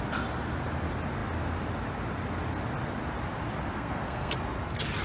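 A steady low background noise, with a few sharp clicks and, near the end, crunching as a foot steps out onto a thick layer of hailstones on pavement.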